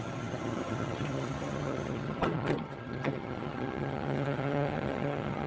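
Steady indoor hum, then two sharp knocks close together about two and a half seconds in and a softer knock half a second later.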